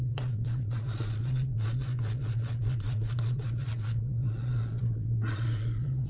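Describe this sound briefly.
Semogue 2000 boar-bristle shaving brush scrubbing lather into a few days' stubble in quick back-and-forth strokes, a dense rapid rubbing, over a steady low hum.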